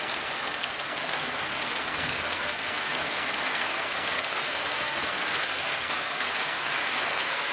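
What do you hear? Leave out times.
O scale model train running on shelf-mounted track.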